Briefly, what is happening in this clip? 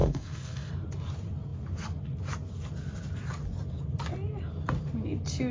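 Scissors cutting waterproof canvas: repeated snips with the blades scraping along the fabric, over a steady low hum.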